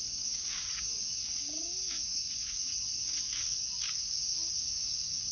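Cicadas droning in the park trees: a loud, steady, high-pitched shrill that never lets up, with a few faint taps and distant voices well beneath it.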